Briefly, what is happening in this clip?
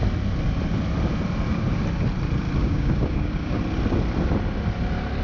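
Big Boy SuperLight 200cc motorcycle engine running at low road speed under heavy low wind rumble on the microphone. The engine note rises and falls as the bike speeds up and slows.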